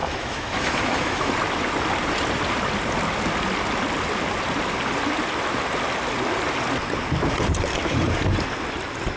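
River water rushing steadily over a shallow, rocky stretch around a kayak. A short cluster of sharp knocks comes near the end.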